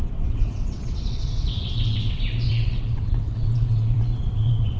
source of the river Wuhle, light flow of water, spring forest ambience, an aircraft
(SD702, AT BP4025)
Ahrensfelde, Germany, 28 March 2015, 15:20